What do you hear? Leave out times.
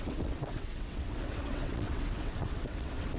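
Wind buffeting an action camera's microphone as a gravel bike rolls along a dirt forest trail.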